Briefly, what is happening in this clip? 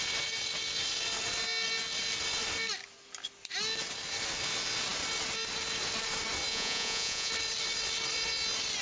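Wood lathe running with a steady hum while a hand-held turning tool cuts the spinning spalted maple workpiece.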